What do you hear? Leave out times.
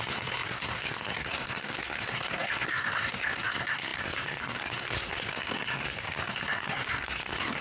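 Many paintball markers firing at once in a big game, a dense unbroken rattle of shots with no let-up.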